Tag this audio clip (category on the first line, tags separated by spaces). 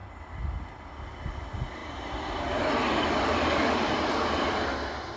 Soundscapes > Urban
Railway Field-recording